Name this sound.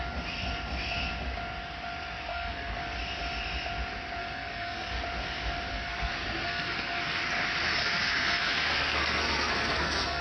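level crossing bell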